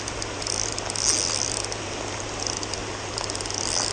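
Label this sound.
fishing reel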